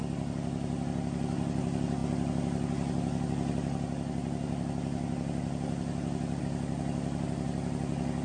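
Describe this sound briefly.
Riverboat engine running at a steady drone while under way.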